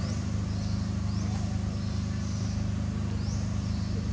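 A steady low drone like a nearby running engine, with short rising chirps from a small bird high above it every second or so.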